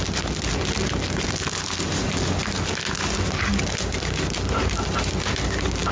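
Chunks of crunchy reformed gym chalk being crushed and crumbled by hand: a dense, continuous run of small crackling crunches over soft powdery rustling.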